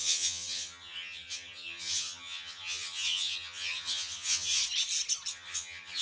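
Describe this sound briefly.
A flock of budgerigars chattering, many birds calling at once in a dense, unbroken stream of high chirps and squawks.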